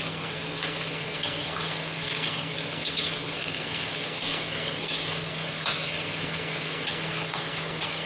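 Steel spatula stirring cubed eggplant and potato frying in oil in a metal kadhai: a steady sizzle with irregular clicks and scrapes of the spatula against the pan.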